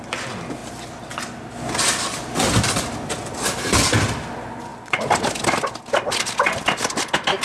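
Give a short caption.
Frozen packs of hamburger knocking and rustling as they are lifted out of a chest freezer and packed into a styrofoam-lined cardboard box.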